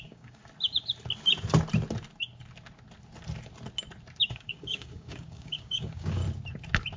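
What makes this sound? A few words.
chicks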